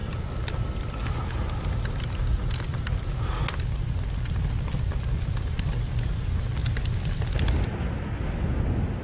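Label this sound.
coins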